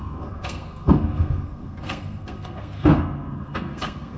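Shop press pressing the bearing off a GM 10-bolt pinion gear held in a bearing splitter: sharp metallic clunks about two seconds apart, each ringing briefly, with lighter clicks between.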